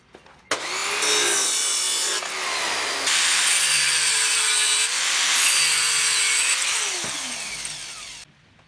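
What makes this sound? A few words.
angle grinder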